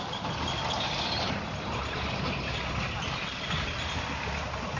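Steady low rumble of road traffic, with faint scattered street noises.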